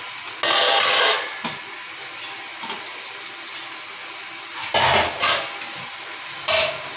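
Metal steamer plates and vessels clanking against each other as they are handled: one clatter under a second in, then three more knocks from about five seconds in, with a faint steady hiss between.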